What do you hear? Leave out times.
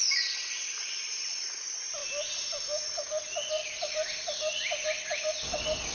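Outdoor chorus of birds giving many short, falling whistled calls over a steady high insect trill.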